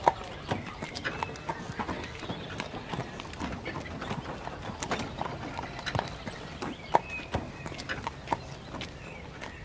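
Horse hooves clip-clopping at an uneven pace as a horse draws a wooden cart along a dirt road.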